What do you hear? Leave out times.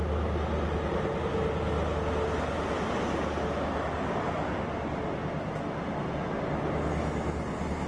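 CrossCountry High Speed Train.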